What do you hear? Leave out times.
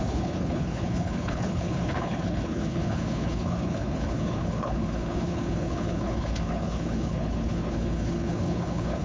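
Diesel engine of a JCB 3DX backhoe loader running steadily under load as the backhoe arm digs and swings a bucket of soil, with a few sharp knocks scattered through.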